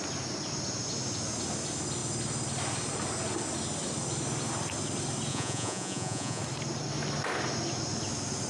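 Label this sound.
insects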